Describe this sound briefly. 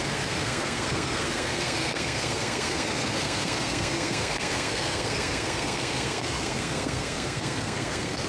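Steady rush of running water, like a stream, with a few sharp clicks or knocks.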